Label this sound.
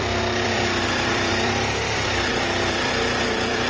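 jigsaw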